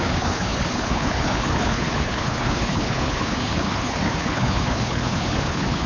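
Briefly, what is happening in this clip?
Steady, even rushing noise with no clear events.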